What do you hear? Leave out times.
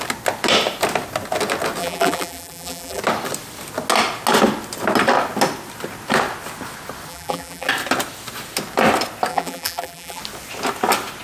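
Irregular knocks, clicks and scraping as a sheet-metal intake heat shield edged with a rubber grommet strip is pushed and worked into place against the car's inner fender.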